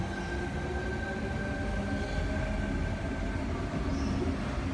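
Sydney Trains Tangara electric multiple unit pulling out and passing close by: a steady rumble of wheels and running gear with a steady high whine that fades out about three and a half seconds in.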